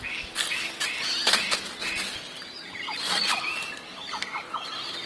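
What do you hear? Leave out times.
Small birds chirping and calling in riverside bush: many short, high calls overlapping, with a few sharp clicks among them.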